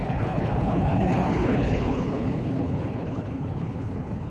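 An engine passing by: a steady hum that grows to its loudest about one and a half seconds in, then fades away.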